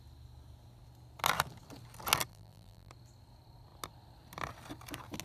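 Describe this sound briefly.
Handling noise from a quartz crystal cluster being gripped and turned in the hand.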